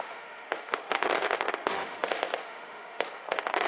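Aerial firework shells bursting in quick succession: sharp bangs with dense crackling between them. The crackle swells about a second in and again near the end.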